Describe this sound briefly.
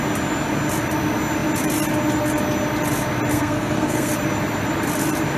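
Blown-film extrusion line for polyethylene shrink film running.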